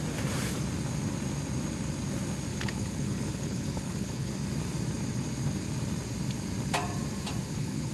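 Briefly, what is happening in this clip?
Gas cartridge burner fitted with a mesh heater dome running at a low flame, giving a steady roar.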